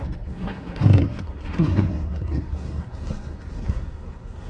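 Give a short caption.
Wooden crate boards and cardboard packing being handled.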